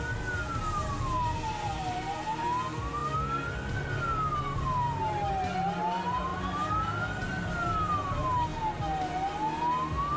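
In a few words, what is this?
siren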